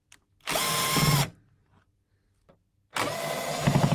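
Cordless drill-driver backing out the screws of a steel equipment top cover, in two short runs, the second a little longer; the motor whine holds a steady pitch through each run.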